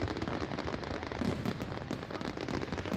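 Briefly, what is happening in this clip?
Fireworks display: a dense, continuous barrage of bangs and crackling shells.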